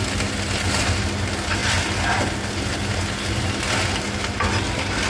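Fried rice stir-frying in a non-stick pan: a low steady sizzle with repeated scrapes of a wooden spatula turning the rice over. A single sharp tap about four seconds in.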